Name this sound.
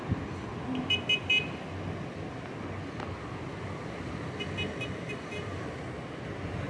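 car horn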